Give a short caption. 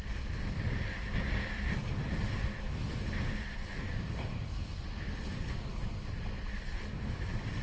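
Wind buffeting the microphone over water rushing under a kiteboard while riding.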